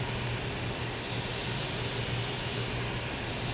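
Steady hiss with a low electrical hum underneath, unchanging throughout.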